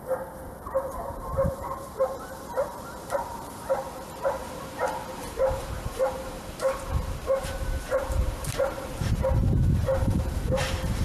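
Small dog whining in short, evenly spaced whimpers, about one and a half a second, while hunting prey in a bush. Low thuds and rustling grow louder in the second half, as it stomps its feet at the bush.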